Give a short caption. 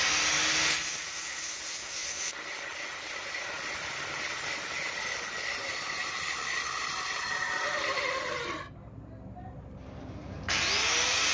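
Angle grinder running with a small ball held against its wheel, grinding the oversized ball down to fit the drill spindle.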